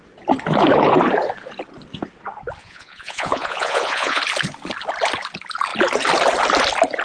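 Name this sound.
kayak paddling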